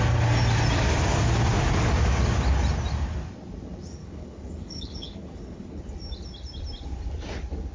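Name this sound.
rain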